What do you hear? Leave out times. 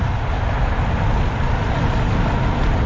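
Steady noise of a vehicle driving along a city street: a deep, continuous rumble of engine and tyres, with no distinct events.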